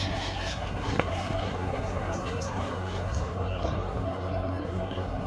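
Outdoor ambience of small birds chirping over a steady low rumble.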